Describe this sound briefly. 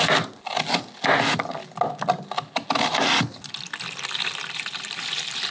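Chef's knife cutting through raw Korean radish on a wooden cutting board, in five or six separate strokes each ending on the board.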